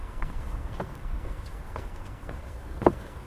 Recorded with a ZoomH4N. Sound-walking from Ep1 - 20 to Ep2 Parking Lot. Some wind.
Caldas da Rainha, Portugal, 3 March 2014